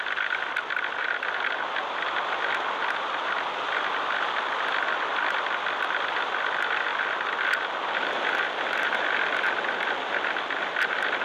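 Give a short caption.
A model airplane's motor and propeller running steadily in flight, heard from the onboard camera: a constant whine over a rush of air and wind noise.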